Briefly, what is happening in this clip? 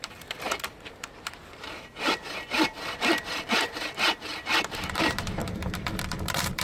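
Split firewood burning in a small tent wood stove, crackling and popping.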